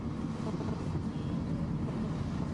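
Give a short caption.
Mercedes Sprinter van heard from inside its cab while driving: steady engine and road rumble.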